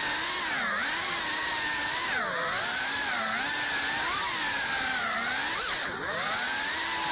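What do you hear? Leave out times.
GEPRC Cinelog 35 cinewhoop quadcopter's motors and ducted propellers whining in flight, the pitch rising and falling constantly with the throttle.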